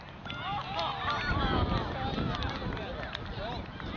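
Several high voices calling out and chattering at once, overlapping so that no words come through, with a low rumble swelling briefly in the middle.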